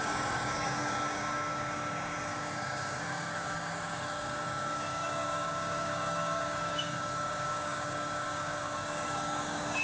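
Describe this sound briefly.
CNC router spindle running with a steady whine while its small carving bit cuts into wood.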